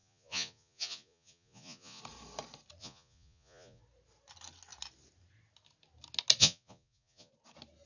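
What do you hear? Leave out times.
LEGO bricks being handled and pressed together: scattered small plastic clicks and rustling.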